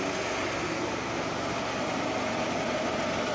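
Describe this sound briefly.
Engines of a small twin-engine turboprop plane running.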